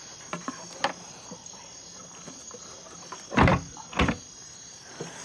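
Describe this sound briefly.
Night-time insect chorus of crickets, a faint steady high chirring, with scattered light clicks and crackles.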